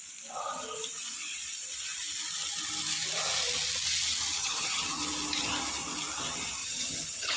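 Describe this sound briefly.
Pork simmering in broth in a steel wok over a gas burner.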